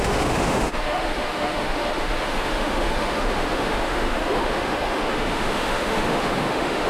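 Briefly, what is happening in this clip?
Gulf surf washing up on the beach, a steady rushing noise.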